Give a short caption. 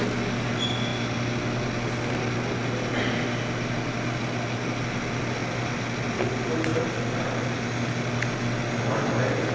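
A steady low hum of indoor room noise, with faint, indistinct voices now and then.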